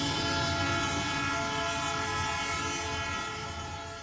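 Freight diesel locomotive passing close with its horn held in one steady chord over the deep engine rumble. It fades steadily as the train pulls away.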